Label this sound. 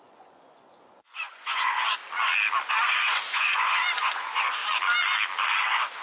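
flamingo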